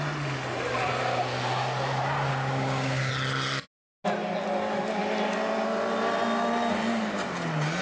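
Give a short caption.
Race car engines at high revs climbing a hillclimb course, the engine note rising and dropping repeatedly with gear changes and throttle lifts.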